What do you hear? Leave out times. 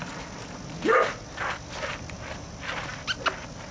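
German shorthaired pointer puppy, about six weeks old, barking in short yaps.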